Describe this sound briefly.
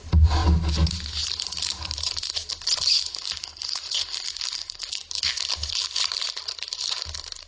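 A foil SPx hockey-card pack being torn open.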